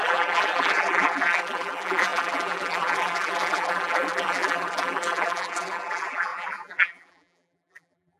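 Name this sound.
applause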